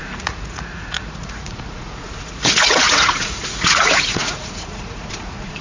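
Water splashing and sloshing in two short bursts, about two and a half and four seconds in, as a freshly caught crucian carp is handled in the water. A few light clicks come before.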